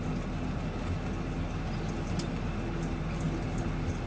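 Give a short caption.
Diesel engine of a Mack heavy truck running at low speed, heard from inside the cab as the truck rolls along a gravel road.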